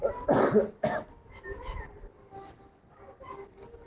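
A cough: two harsh bursts about half a second apart, shortly after the start, then only faint small sounds.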